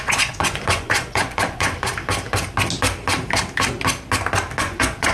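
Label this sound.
spoon stirring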